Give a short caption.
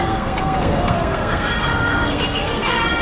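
Several voices calling out, overlapping and unintelligible, some held as long calls, over a steady low rumble of wind on the microphone.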